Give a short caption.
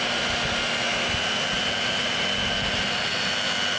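Peugeot power brush with a brass wire brush running along an oak rafter, giving it a brushed finish: a steady motor whine that wavers slightly in pitch as the brush bears on the wood.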